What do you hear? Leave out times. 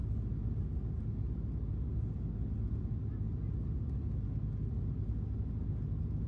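Airliner cabin noise during the climb after takeoff: jet engines and airflow make a steady low rumble heard from a window seat.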